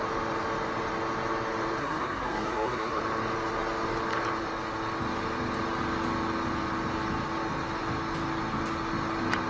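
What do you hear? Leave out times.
Jet ski engines running steadily at speed, with the hiss of water spray and rushing water.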